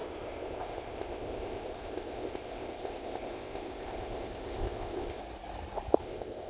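Underwater sound of a koi pond: a steady churning rumble of circulating water with a constant low electric hum, typical of a running pond pump, and one sharp click about five and a half seconds in.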